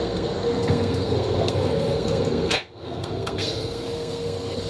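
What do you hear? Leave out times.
Steady running rumble of an M7 commuter railcar heard inside its restroom, with the toilet flushing.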